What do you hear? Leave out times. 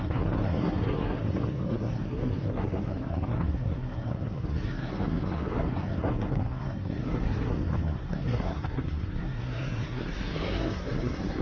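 Wind buffeting the microphone on a moving motorcycle, with the bike's engine running steadily underneath.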